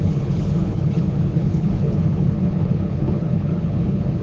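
Water pouring into a wok of chicken feet and heads in chilli spice paste, stopping after about two seconds, over a steady low rumble that runs throughout.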